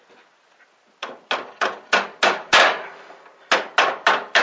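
Hammer strikes driving a riding mower's front wheel spindle up through its new plastic bushings in the front axle. Two runs of quick, sharp blows, six and then four, about three a second.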